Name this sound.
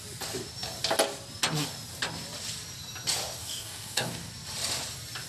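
filter wrench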